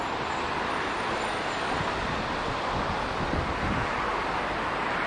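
Steady outdoor noise on a city bridge: road traffic, with water pouring over a river weir below.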